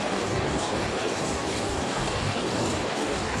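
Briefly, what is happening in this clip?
A long string of railway tank cars of a CP freight train rolling steadily past, wheels clacking and rumbling on the rails with a little wheel squeal.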